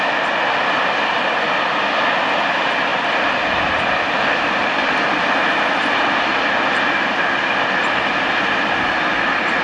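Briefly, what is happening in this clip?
Freight train hauled by SNCF electric locomotive BB 7345 rolling past, its wheels and wagons making a steady rolling rush with a steady high whine over it.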